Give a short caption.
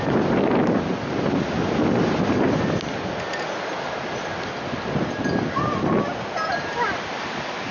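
Blizzard wind buffeting the microphone.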